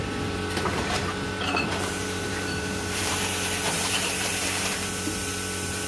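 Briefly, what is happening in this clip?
Mondo & Scaglione F.I.I.N.1 case-packing monoblock running.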